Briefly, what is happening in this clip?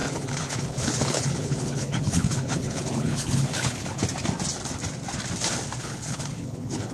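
Bull terrier running around on a trampoline.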